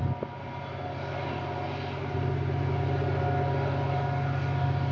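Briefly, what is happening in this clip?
EMD SD39 diesel-electric locomotive's 12-cylinder turbocharged engine running steadily under power as the freight train approaches, a deep low drone with fainter higher tones.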